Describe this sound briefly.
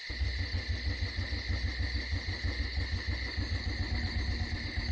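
Night insects, crickets or similar, chirring in a steady high chorus.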